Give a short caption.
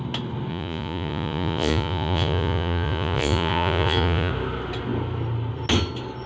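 Hammer blows on a red-hot iron bar on an anvil, each strike ringing.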